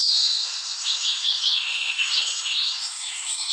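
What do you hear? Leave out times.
Small songbirds singing.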